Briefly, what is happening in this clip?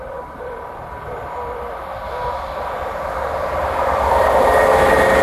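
Class 221 Super Voyager diesel-electric multiple unit approaching at speed and running through the station.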